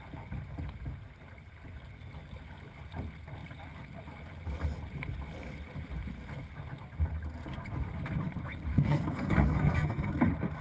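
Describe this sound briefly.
Small sailing dinghy under way.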